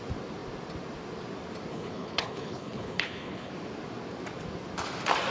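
Snooker balls: a sharp click of the cue tip on the cue ball about two and a half seconds in, then a second click under a second later as the cue ball strikes a red. Audience applause starts near the end for a long red potted.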